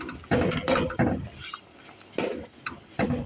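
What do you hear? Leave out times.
Metal spoon stirring rice and chana dal in a steel pot, knocking and scraping against the pot's sides in a series of irregular clinks.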